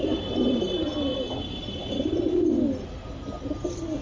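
Several domestic pigeons cooing, their low coos overlapping.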